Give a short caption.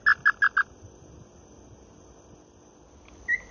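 Hand-blown tinamou (inhambu) lure call giving two runs of clear whistled notes, used to call in a tinamou.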